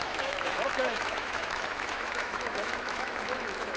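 A group of people applauding steadily, with voices talking over the clapping.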